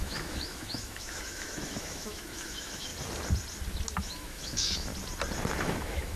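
Footsteps and the rustle of tall reeds and grass brushing against people walking through a reed bed, with scattered snaps and knocks. A bird calls over it: a few short rising chirps, then a fast high trill lasting a few seconds.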